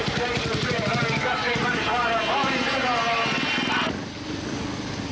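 Speedway motorcycle's single-cylinder engine firing and revving after a push start. It drops away about four seconds in.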